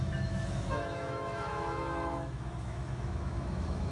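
Norfolk Southern diesel freight locomotives passing close by with a steady low rumble of engines and wheels on rail. About a second in, a locomotive air horn sounds one held blast of several notes together, lasting about a second and a half.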